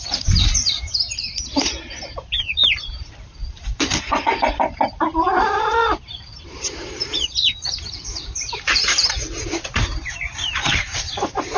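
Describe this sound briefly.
A mixed flock of Black Australorp, Blue Laced Red Wyandotte, Bielefelder and Rhode Island Red chickens clucking and calling in bursts, with some quick runs of clucks.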